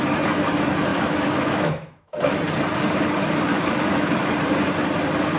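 Food processor motor running steadily as oil is poured in to emulsify smoked cod's roe into taramasalata. About two seconds in, it winds down and stops for a moment, then starts again abruptly.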